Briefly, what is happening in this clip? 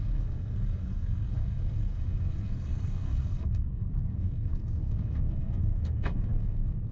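In-cabin noise of a Jetour X70 SUV driving slowly: a steady low rumble of the engine and tyres.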